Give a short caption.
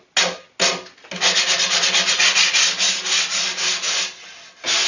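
Hand sanding a southern yellow pine board with 120-grit sandpaper wrapped on a small block, smoothing a sawn edge.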